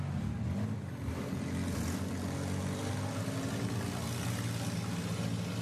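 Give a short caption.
Engines of several demolition derby minivans running hard and revving at once, a dense, steady din of overlapping engine notes that rise and fall as the cars drive and ram.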